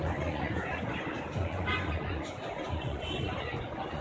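Busy city street ambience: steady traffic rumble mixed with the chatter of passing pedestrians.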